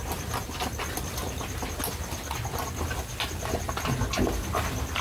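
Yorkshire piglets eating dry feed: irregular small crunching and clicking sounds of chewing and snouts working the feed.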